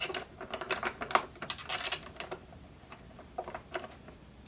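Irregular light metallic clicks and rattles of caster hardware, the screws and metal mounting plate of a swivel caster, handled and hand-threaded against the plywood.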